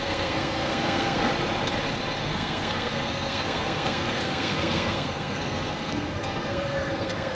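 Steady road and engine noise of a car driving, with a faint steady hum.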